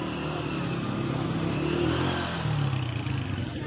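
Motorcycle engine running close by and revving, its pitch rising about two seconds in.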